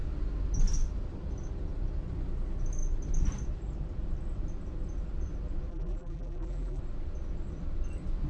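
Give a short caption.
Optare Solo M950 single-decker bus on the move, heard from inside the passenger saloon.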